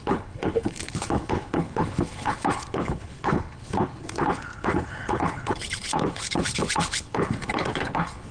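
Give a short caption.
Knife chopping green stalks on a round wooden chopping block.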